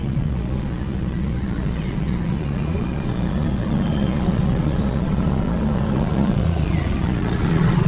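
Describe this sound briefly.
Motor vehicles passing on a nearby road.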